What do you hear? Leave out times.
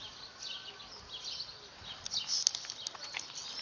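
Stray cat and kittens eating from plastic food containers: steady soft chewing and crunching of dry cat food.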